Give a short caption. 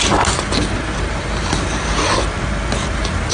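Rustling from handling the work, in two bursts.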